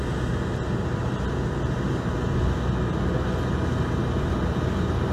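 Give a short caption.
Steady, loud rumbling noise outdoors on an airport ramp, strongest in the low end, with faint steady high whining tones above it.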